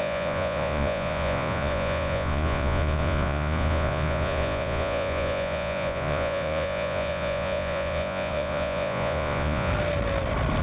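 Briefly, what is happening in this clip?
Onboard sound of a winged dirt-track sprint car's engine at racing speed during a race. One loud, continuous engine note wavers slightly up and down in pitch, with small swells in loudness, over a steady rushing noise.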